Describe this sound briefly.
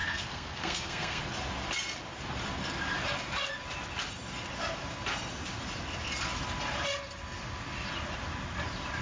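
Freight train of high-sided sliding-wall wagons rolling past at close range: a steady low rumble of wheels on rail, with irregular clicks and knocks as the wheels cross rail joints and a faint steady high whine.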